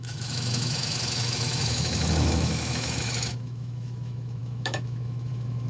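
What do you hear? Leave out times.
Nova 3000 wood lathe running with a steady motor hum while a turning tool cuts the inside of a spinning acacia bowl, giving a scraping hiss with brief pauses.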